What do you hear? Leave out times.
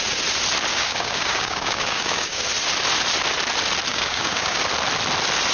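Loud, ragged rush of airflow buffeting a camera mounted under the wing of an Avid light aircraft in flight, mixed with the drone of its engine and propeller.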